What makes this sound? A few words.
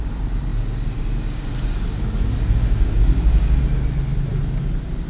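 traffic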